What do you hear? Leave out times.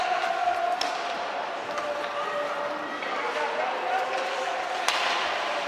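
Ice hockey game in an arena: sharp knocks of sticks on the puck and the puck against the boards.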